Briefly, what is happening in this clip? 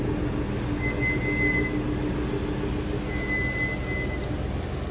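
A vehicle engine idling steadily.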